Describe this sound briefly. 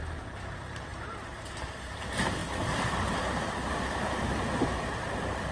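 A Volkswagen Sharan driving slowly through floodwater: a low engine hum under the rush and slosh of water, getting gradually louder.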